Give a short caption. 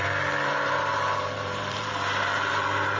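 Paramotor engine and propeller idling steadily.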